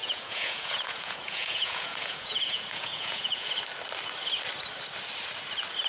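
Rural outdoor ambience: short high chirping calls repeating about once a second, with a thin steady high tone for a few seconds midway and faint scattered clicks of footsteps in grass.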